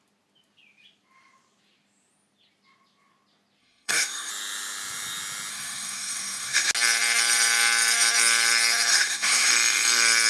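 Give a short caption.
Hand-held rotary tool grinding inside the metal outlet of a Sea-Doo supercharger housing, its motor running with a steady whine.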